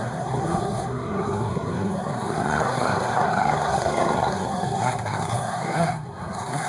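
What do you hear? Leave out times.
Engines of several demolition derby cars running and revving together, a steady, continuous mechanical din with no single standout crash.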